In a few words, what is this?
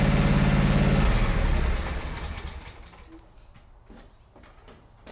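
lawn tractor engine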